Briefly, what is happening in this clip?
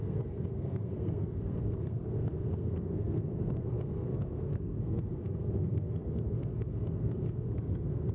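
Steady low rumble and rush of engine and airflow noise inside the cabin of a Boeing 737-700 in flight, its CFM56-7B turbofans running evenly with no change in pitch.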